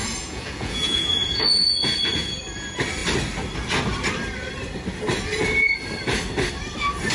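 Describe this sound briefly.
JR Freight container train rolling past: a steady rumble of steel wheels on the rails with irregular clicks and knocks from the passing wagons, and brief high squeals now and then.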